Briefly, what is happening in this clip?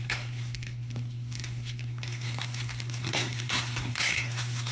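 Plastic poly mailer bag crinkling as it is handled and pulled open by hand.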